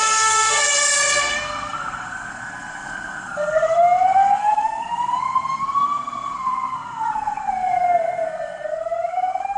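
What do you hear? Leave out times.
Fire engine siren on an Iveco Eurocargo Magirus aerial ladder truck, wailing slowly up and down.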